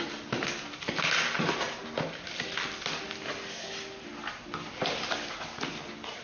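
Knife blade slitting packing tape and plastic wrap on a cardboard box, in a run of short, irregular scrapes, clicks and crinkles as the cardboard flaps are pulled open.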